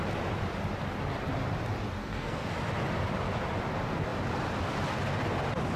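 Steady wash of small sea waves, with some wind on the microphone.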